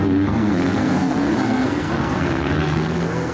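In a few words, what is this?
motocross bike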